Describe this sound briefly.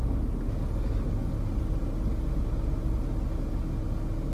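Steady low rumble of a car's engine and tyres heard from inside the cabin while moving slowly in traffic.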